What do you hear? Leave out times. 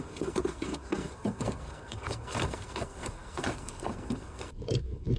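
Scattered clicks, knocks and rattles of hand work on a car's interior: a socket wrench on a floor bolt, plug connectors being fitted, and plastic trim panels being handled and pressed into place.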